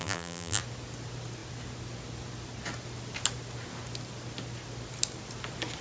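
Sparse light clicks and taps of a craft knife, tweezers and tiny miniature sushi pieces against a cutting mat: a handful of sharp ticks, the loudest near the end, over a faint steady hum.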